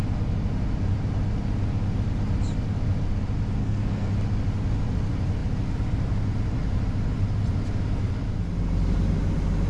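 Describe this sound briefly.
Bus engine running, heard from inside the passenger cabin.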